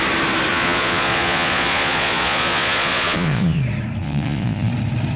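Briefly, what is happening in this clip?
Multi-engine super modified pulling tractor at full throttle under load down the track.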